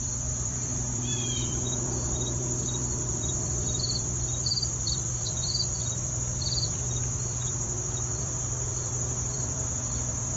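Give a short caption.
Crickets trilling steadily in one high, unbroken tone, with a low steady hum underneath.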